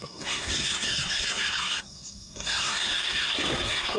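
Baitcasting reel whirring as line pays out on a cast. It goes quiet about two seconds in, then whirs again as the reel is cranked to retrieve the lure.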